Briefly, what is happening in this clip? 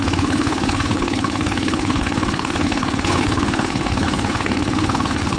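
Royal Enfield Bullet 500 single-cylinder four-stroke engine thumping steadily as the motorcycle is ridden along, with a hiss of wind over it. The engine note dips briefly a few times.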